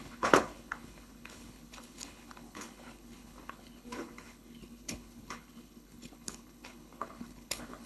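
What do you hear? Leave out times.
Large green leaves rustling and crinkling as they are folded by hand into a square wrap around sticky rice, with scattered light taps on a metal tray.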